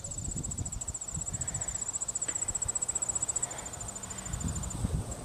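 Insects trilling steadily at a high pitch in rapid pulses, pausing briefly near the end, over the low, gusting rumble of wind buffeting the microphone.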